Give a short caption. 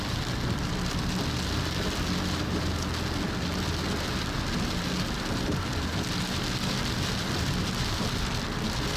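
A car driving on a wet road, heard from inside the cabin: steady tyre hiss and road rumble over a low engine hum.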